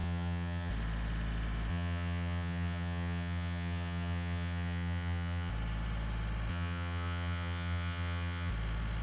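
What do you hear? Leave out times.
John Deere compact tractor's diesel engine running steadily close by while its loader and pallet forks carry a load.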